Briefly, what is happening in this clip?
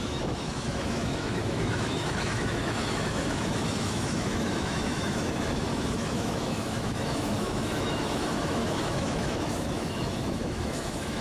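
Double-stack intermodal freight train cars rolling past at steady speed: continuous noise of steel wheels on rail, with faint high wheel squeal at times.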